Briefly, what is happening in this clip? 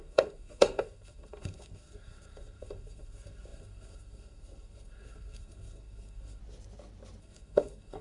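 Screwdriver turning small screws out of a plastic charger case.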